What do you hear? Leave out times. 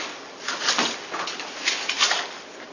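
Glossy magazine pages crackling and rustling as the magazine is pulled out, opened and leafed through, in an uneven run of sharp paper crinkles.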